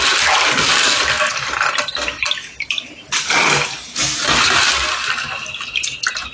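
Water splashing and dripping as hands scoop shelled green pigeon peas out of a metal bowl of water and drop them into a pot, in several bouts.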